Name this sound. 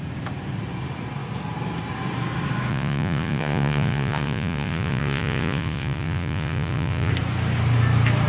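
impact driver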